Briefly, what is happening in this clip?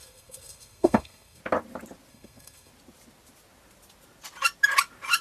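Small parts and tools being handled during bench work on an enlarger's wiring.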